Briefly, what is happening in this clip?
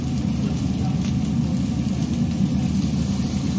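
Sliced celery stalks and garlic stir-frying in oil in a nonstick pan: a steady sizzle, with a spatula scraping and clicking against the pan now and then. A steady low rumble runs underneath.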